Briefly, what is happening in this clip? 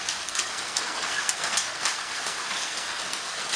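Thunderstorm rain falling steadily, with many sharp drop hits throughout.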